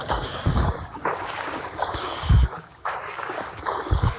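River water splashing and sloshing right at the microphone, held at the water's surface, as swimmers move through it, with three heavy low thumps nearly two seconds apart.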